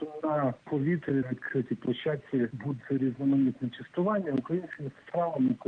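A man speaking continuously over a telephone line, his voice thin and narrow, with the high end cut off.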